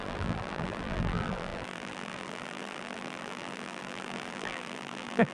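Stream water rushing steadily, with a low rumble underneath that drops away about one and a half seconds in. A short sharp sound stands out near the end.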